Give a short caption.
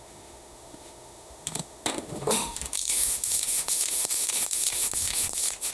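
Aerosol spray paint can hissing as black paint is sprayed over a paper stencil, with small clicks through the spray.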